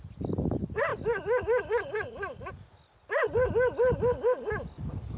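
A large dog barking in quick runs of about seven or eight barks at roughly four a second, three runs with short pauses between them.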